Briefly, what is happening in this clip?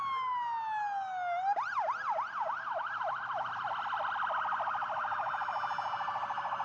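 Several police-car and ambulance sirens sounding together in a slow-moving convoy.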